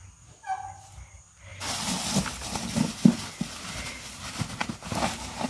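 Dry wood shavings rustling and crunching as a hand digs through them in a plastic nesting bucket, starting about two seconds in, with irregular crackles and one louder crunch.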